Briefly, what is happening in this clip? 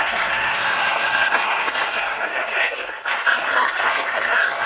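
Several people laughing hard together.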